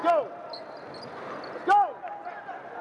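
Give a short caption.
Basketball being bounced on a hardwood court during play.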